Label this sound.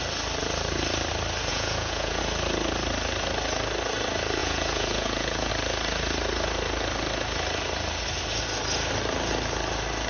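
helicopter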